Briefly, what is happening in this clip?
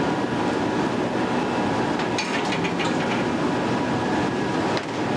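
Steady, dense industrial noise of a steel mill ladle furnace at work.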